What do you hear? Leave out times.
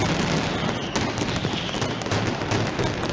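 Mascletà firecrackers going off in a dense, unbroken barrage of rapid bangs with no gaps.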